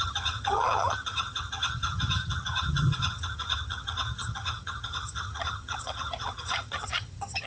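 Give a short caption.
Partridges calling in short repeated clucking notes.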